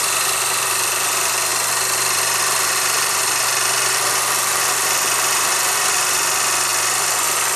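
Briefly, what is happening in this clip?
Film projector running: a steady hum under an even hiss.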